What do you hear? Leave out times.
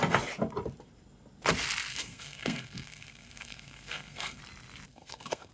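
Thin pancake being worked loose in a frying pan and slid onto a plate: a series of short scraping, peeling and knocking sounds against the pan, with a faint hiss underneath.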